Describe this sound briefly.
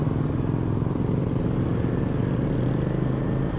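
Motorcycle engine running under way, mixed with wind noise on the microphone.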